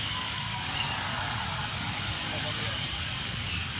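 Steady low rumbling background noise with a few faint high chirps, starting just after a brief dropout to silence at the start.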